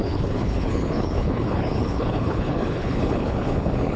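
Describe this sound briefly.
Steady, loud vehicle noise: an even rushing sound with no clear engine note and no distinct events.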